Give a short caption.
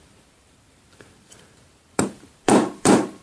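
A small hammer tapping a steel pin into the lever of a VW T4 Transporter door lock mechanism, metal on metal.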